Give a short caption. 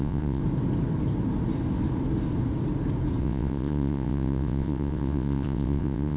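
Steady cabin noise of a Boeing 737-800 airliner in flight, heard from a window seat: a constant deep rumble of the CFM56 engines and rushing air, with a faint steady hum over it.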